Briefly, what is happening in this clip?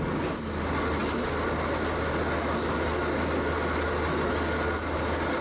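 Running noise heard from inside a KiHa 40 diesel railcar: the diesel engine's hum and the wheels rolling on the rails.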